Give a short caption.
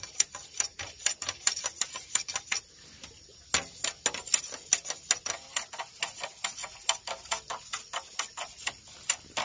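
Machete chopping green bamboo.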